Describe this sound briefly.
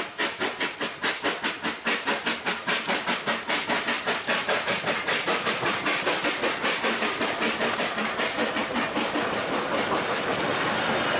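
Narrow-gauge steam tank locomotive working a train towards the listener, its exhaust chuffing in even beats that grow steadily louder.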